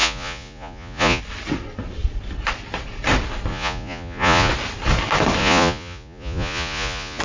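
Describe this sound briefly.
Bubble wrap and packing tape being cut with a utility knife and pulled off a cardboard box: irregular bursts of crinkling, rustling and tearing.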